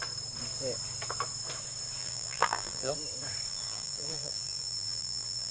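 Forest insects droning steadily with a continuous high-pitched whine. A single sharp knock sounds about two and a half seconds in.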